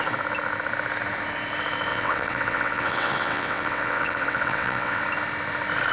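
Night chorus of frogs and insects: a dense, fast trilling with a steady low hum beneath it, and a brief higher call about two and a half seconds in.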